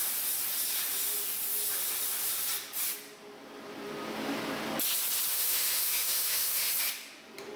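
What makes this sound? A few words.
air blow gun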